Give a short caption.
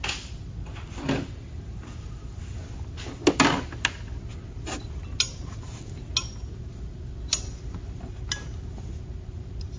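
Scattered light clicks, taps and knocks of an oil separator can and its rubber hoses being handled and lined up against the mounting bracket in an engine bay.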